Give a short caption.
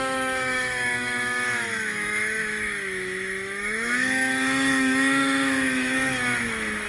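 Snowmobile engine revving up and easing off in four surges, its pitch climbing and falling with the throttle.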